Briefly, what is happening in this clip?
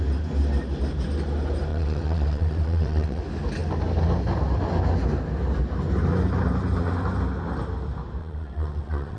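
Manchester Metrolink tram, a Bombardier M5000, rolling past on street track at close range.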